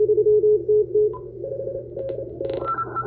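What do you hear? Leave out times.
Morse code (CW) received on an Icom IC-705 transceiver: a station keying dits and dahs on a low tone, heard through a narrow 250 Hz filter.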